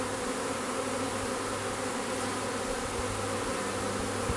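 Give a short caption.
Honeybee swarm buzzing steadily as it moves into a swarm trap: the dense, continuous hum of many bees flying and crawling at the entrance.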